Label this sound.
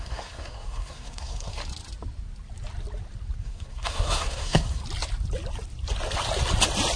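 splashing water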